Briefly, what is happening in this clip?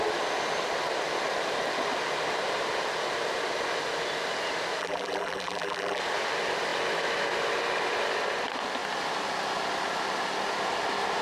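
Steady road traffic noise.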